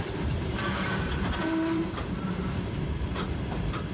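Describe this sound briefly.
Railway tank wagons of a freight train rolling past at speed: a steady rumble with wheels clacking over rail joints.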